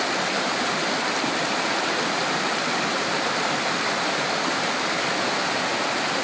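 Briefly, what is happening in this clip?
Spring-fed stream rushing and splashing over boulders in small cascades, a steady noise.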